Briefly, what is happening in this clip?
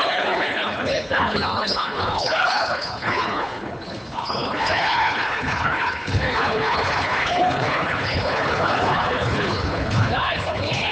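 Many spectators' voices chattering and calling out in an echoing gymnasium.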